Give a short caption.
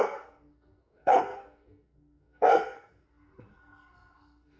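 Brown Labrador-type dog barking for a treat.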